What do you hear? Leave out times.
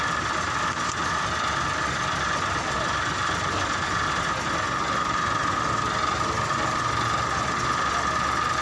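Large bus engine idling steadily, with a constant high whine over its running, and people talking around it.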